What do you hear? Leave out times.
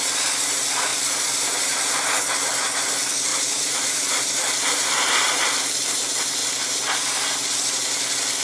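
Airbrush hissing as it sprays light mist coats of grey primer, broken by several short pauses where the trigger is let off, over a steady hum.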